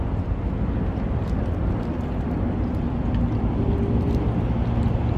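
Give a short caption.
A motor engine's steady hum over a low background rush, growing gradually louder as it comes closer.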